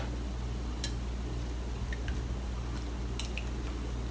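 Someone eating soft gelatin jelly with a spoon from a small glass cup: a few faint clicks of the spoon and mouth over a steady low room hum.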